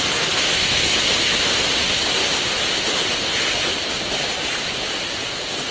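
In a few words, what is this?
aircraft engine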